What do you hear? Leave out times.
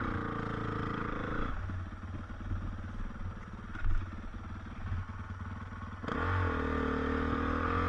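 Dirt bike engine revving as it is ridden across grass, its pitch rising and falling again and again as the throttle opens and closes, heard from a helmet-mounted camera.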